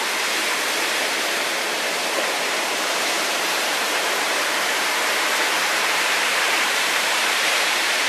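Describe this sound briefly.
Heavy typhoon surf.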